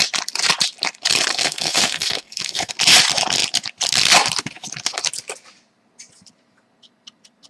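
Plastic wrapper of a trading-card pack being torn open and crinkled by hand: a dense crackling rustle that stops about two-thirds of the way through, leaving a few faint clicks as the cards are handled.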